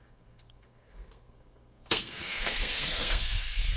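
Small plastic clicks as two die-cast toy cars are set in a toy track's starting gate, then about two seconds in the gate is released and the cars roll down the plastic track: a sudden, loud, steady rolling hiss with a low rumble underneath.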